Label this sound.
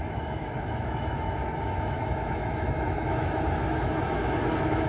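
freight train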